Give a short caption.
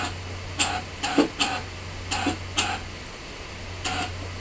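Brother ScanNCut DX SDX1200 cutting machine drawing with a pen.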